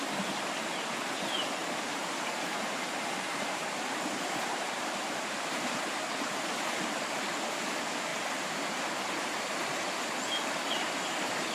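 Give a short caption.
Shallow rocky river running, with scattered bird chirps and a few rising calls.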